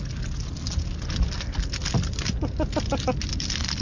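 Wind buffeting the microphone, under crackling splashes of water as a hooked fish thrashes at the surface and is lifted out.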